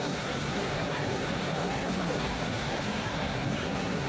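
Steady airport apron noise: the constant hum and high whine of a parked airliner and ground equipment, with indistinct voices in the background.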